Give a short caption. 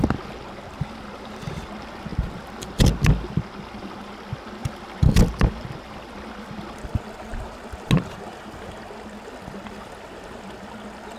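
Kitchen knife cutting through a sweet potato and knocking on a wooden cutting board.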